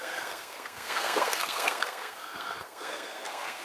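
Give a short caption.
A small boat being rowed or paddled through shallow marsh water.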